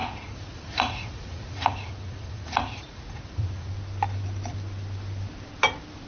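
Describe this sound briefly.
Kitchen knife slicing strawberries on a wooden cutting board.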